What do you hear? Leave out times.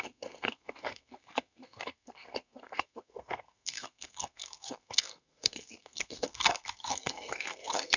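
Close-miked eating of instant black-bean-sauce (jjajang) noodles.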